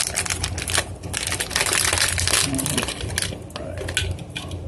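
A crinkly plastic blind-bag wrapper rustling as it is handled and opened by hand, in bursts that are loudest in the first half, then quieter rustling with a few sharp clicks.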